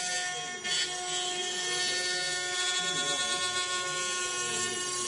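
CNC router spindle running with a steady high whine while its bit cuts a circular groove into a wooden board, one of several shallow passes. A lower whine rises and falls as the head moves, and there is a brief dip and click about a second in.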